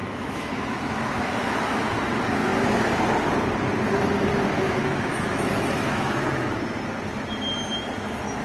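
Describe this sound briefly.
Road traffic passing through a city junction, with tyre and engine noise building and fading in several swells.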